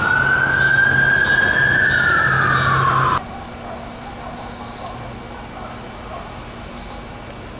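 A buzzing insect drone that rises slowly and then falls in pitch, cut off suddenly about three seconds in, followed by faint outdoor background with thin high insect tones.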